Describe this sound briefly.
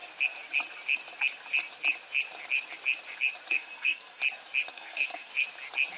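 Frogs calling.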